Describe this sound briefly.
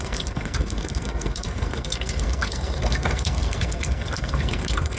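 Large water drops falling into a shallow puddle, splashing in a quick, irregular patter.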